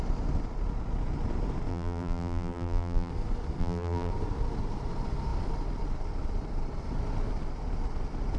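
Bajaj Dominar 400 motorcycle on the move: a steady rush of wind and road noise, with its single-cylinder engine running underneath.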